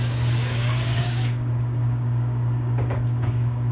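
Cordless drill boring a quarter-inch hole into the wall for about a second and a half, its pitch rising, then stopping. A few light clicks follow about three seconds in, over a steady low hum.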